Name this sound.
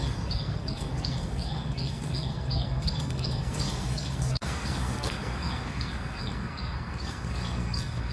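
animal call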